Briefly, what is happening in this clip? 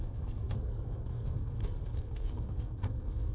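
A steady low rumble, with a faint wavering hum and scattered light clicks over it.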